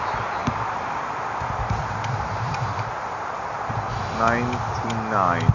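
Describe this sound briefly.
Steady outdoor background noise over an unsteady low rumble, typical of wind on the microphone.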